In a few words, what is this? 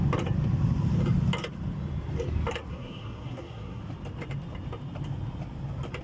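car engine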